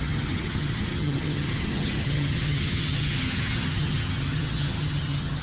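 Wind noise on the microphone of a moving bicycle, over traffic on a wet road: tyres hissing on wet asphalt, and a car passing close by in the middle of the stretch.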